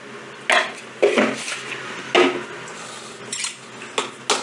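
Steel spoon clinking against a stainless steel bowl while stirring ghee into rice flour: about six sharp, irregular clinks, the loudest in the first two and a half seconds.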